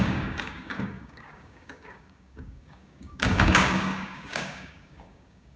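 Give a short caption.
A balcony door being handled and opened.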